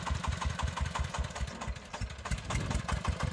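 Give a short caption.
Single-cylinder diesel engine of a công nông farm truck chugging steadily while the truck hauls a load of soil.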